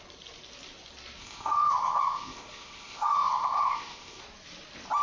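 Zebra dove (merbok) cooing loudly: three short coos, each a quick rise into a rolling, trilled note, about one and a half to two seconds apart.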